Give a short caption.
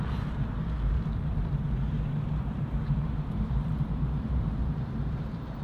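City road traffic with a steady low rumble.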